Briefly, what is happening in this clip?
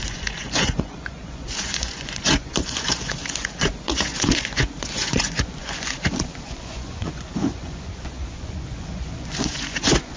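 Fingers pressing and squishing into slime packed with tiny foam beads, giving irregular crackling and popping clicks that come thickest in two spells.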